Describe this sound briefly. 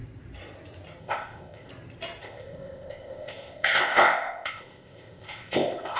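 Kitchen dishes and metal utensils being handled, clattering and clinking in irregular bursts.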